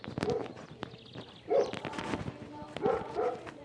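A dog barking a few times in short separate barks.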